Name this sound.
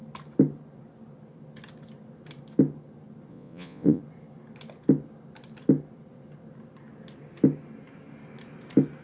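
keyboard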